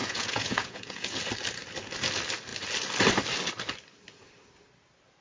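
Clear plastic bag crinkling and rustling as a replica wand is pulled out of it, stopping abruptly about four seconds in.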